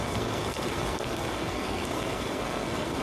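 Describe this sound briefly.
Seafood broth simmering in a wide steel tray, a steady bubbling hiss, with irregular sharp clicks of kitchen scissors snipping a whole octopus and metal tongs knocking against the tray.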